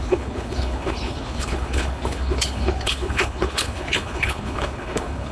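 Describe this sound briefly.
A person eating close to the microphone: wet chewing and smacking of braised meat and rice.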